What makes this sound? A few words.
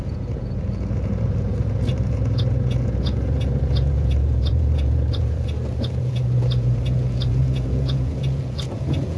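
truck engine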